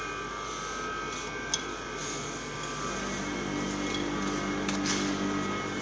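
Steady hum of workshop machinery running, with a few fixed whining tones over a low drone, growing louder about halfway through. A couple of short clicks and knocks as the wooden slab is handled on the slicer bed.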